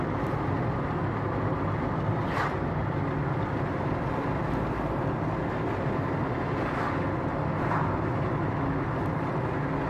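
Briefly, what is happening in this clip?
Steady road noise inside a moving car's cabin: tyre and engine noise at cruising speed, with a few brief sharper noises scattered through.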